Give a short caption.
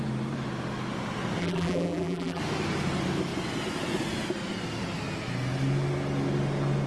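The Maybach Exelero's 5.9-litre twin-turbo V12, with a Mercedes SLR McLaren alongside, driving slowly past at close range. The engine note rises and falls again and again as the cars pull away and ease off.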